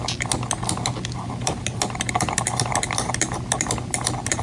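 A glass stirring rod ticking lightly and irregularly against the inside of a glass test tube, several quick clicks a second, while black copper oxide is stirred into hydrochloric acid.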